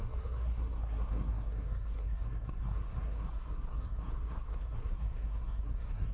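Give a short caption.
BMW R1300GS boxer-twin engine under way, its revs rising and falling with the road.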